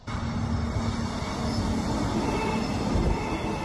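Electric passenger train passing close by: a loud, steady rush of wheels on rails with a low, steady hum underneath. It starts abruptly just after the beginning and cuts off suddenly at the end.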